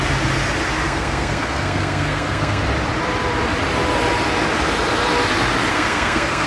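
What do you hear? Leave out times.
City street traffic: a steady wash of passing-vehicle noise.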